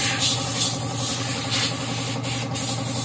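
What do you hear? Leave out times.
Short, repeated blasts of compressed air from a blow gun, cleaning brake dust out of a minibus drum-brake assembly. Under them runs the steady hum of the air compressor.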